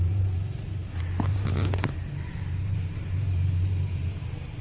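Cats purring close to the microphone: a steady low hum that pauses briefly every second or so. A short rustle with a few clicks comes about one and a half seconds in.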